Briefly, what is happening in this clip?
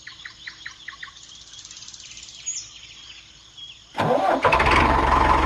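Birds chirping, with a few sharp knocks of small plastic model parts being handled.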